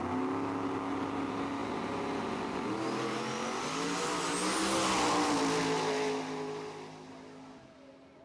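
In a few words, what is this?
drag racing car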